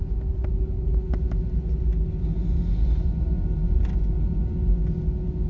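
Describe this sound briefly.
Cabin noise inside an Airbus A320 taxiing: a steady low rumble with an engine hum that sinks slightly in pitch, and a few faint light clicks and knocks.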